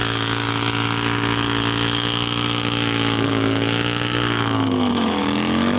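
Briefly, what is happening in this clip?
A four-cylinder motorcycle engine revving up and down again and again as the bike spins circles on grass.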